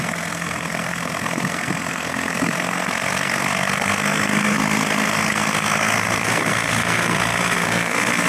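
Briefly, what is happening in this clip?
Single-engine piston light aircraft, a Piper Cherokee, taxiing across grass at low power, its engine growing steadily louder as it approaches.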